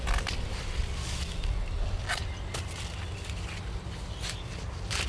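Secateurs snipping sunflower stems and the stalks and leaves rustling as they are handled, with a few sharp clicks, the sharpest about half a second in.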